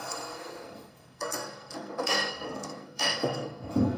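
A hex key and a metal pipe coupling clinking together as the key is fitted into the coupling's set screw: a soft scrape, then three sharp metallic clinks with a short ringing, about a second apart.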